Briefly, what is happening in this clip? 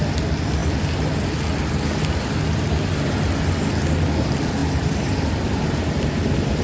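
Steady street background of traffic noise, a constant low hum under a hiss, with an egg roti frying quietly on a flat metal griddle.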